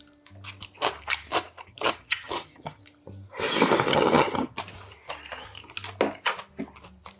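Close-miked mouth sounds of eating: repeated crunchy bites and chewing, with a loud slurp of maesaengi seafood udon and broth about three and a half seconds in, lasting about a second.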